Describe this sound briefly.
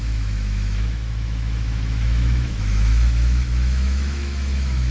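Case 580E backhoe engine running hard, revving up and down as it works the hydraulic boom and bucket while digging.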